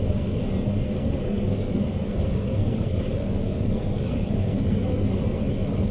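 Steady rush of airflow in an ASK-21 glider's cockpit during an aerotow, under the even drone of the Piper tow plane's engine ahead.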